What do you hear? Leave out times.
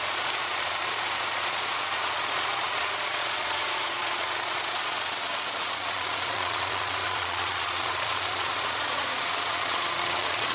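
35mm cinema projector with its film platter running.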